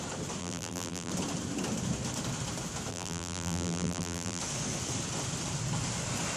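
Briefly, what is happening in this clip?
Steady rain falling.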